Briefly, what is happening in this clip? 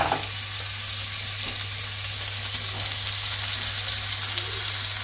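Halved chicory frying in vegetable oil in a pan, a steady sizzle.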